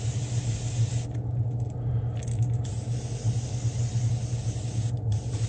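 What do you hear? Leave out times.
Airbrush spraying paint onto a crankbait in repeated on-and-off strokes.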